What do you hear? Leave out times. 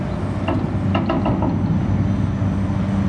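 Diesel engine of a demolition excavator working a grapple, running steadily under load.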